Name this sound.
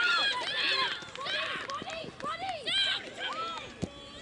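shouting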